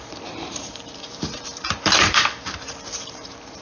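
Small handling noises as gloved hands work a plastic nail tip and small manicure tools on a marble table: faint rustles, then a short cluster of light clicks and scrapes about two seconds in.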